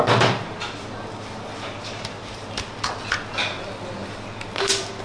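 Thin katmer dough slapped and patted by gloved hands on an oiled stone counter: a loud slap at the start with a quick run of slaps after it, then a few soft pats and one more sharp slap near the end.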